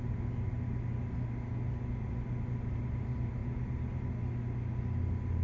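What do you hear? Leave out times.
Engine running steadily: a constant low drone with a thin, steady high whine over it.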